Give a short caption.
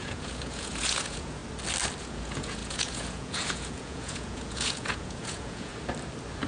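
Plastic cling wrap crinkling in short, irregular crackles as it is spread and pressed down over a tray of shaped bread dough.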